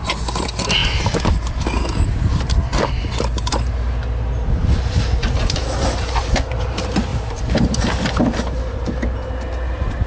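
Scattered clicks, knocks and rustles of someone handling things and moving about in a pickup truck's cab footwell, over a steady low rumble.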